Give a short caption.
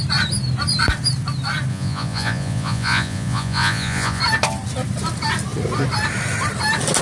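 A flock of young pheasants peeping and chirping, many short calls overlapping, over a steady low hum.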